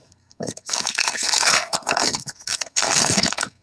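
Trading-card pack wrappers being torn open and crinkled. The ripping and rustling comes in stretches, a long one early on and a shorter one about three seconds in, with a short sharp rip near the end.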